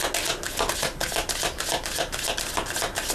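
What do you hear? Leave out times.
A deck of tarot cards being shuffled by hand.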